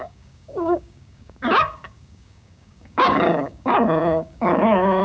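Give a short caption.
Dog barking in quick irregular volleys. Some calls are short and sharp; others are drawn out with a wavering pitch.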